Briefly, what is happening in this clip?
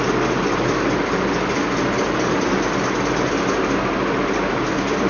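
Steady mechanical hum of a running motor, unchanging throughout.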